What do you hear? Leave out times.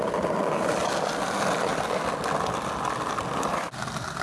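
Skateboard wheels rolling over rough street pavement in a steady grinding rumble.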